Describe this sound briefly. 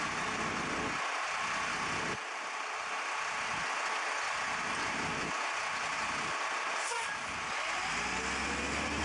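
Busy road traffic passing.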